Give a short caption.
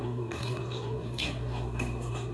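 A person chewing a mouthful of chicken salad sandwich: faint, irregular wet mouth clicks.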